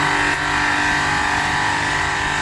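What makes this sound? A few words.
machine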